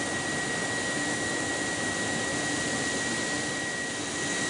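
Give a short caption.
A small gas turbine running steadily beside a parked P-3C Orion whose propeller engines are shut down: a constant high-pitched whine over an even rushing noise.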